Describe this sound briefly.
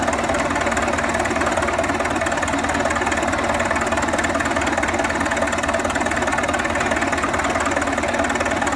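Early Holt Caterpillar crawler tractor's engine running steadily at an even speed, with a rapid, regular beat of firing strokes.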